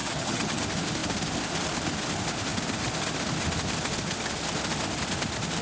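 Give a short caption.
Diesel engine of a self-loading concrete mixer running steadily with a fast, even clatter while the drum discharges concrete down its chute.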